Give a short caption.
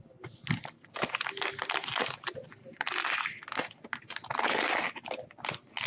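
Plastic trading-card pack wrapper crinkling and crackling as it is handled and torn open by hand.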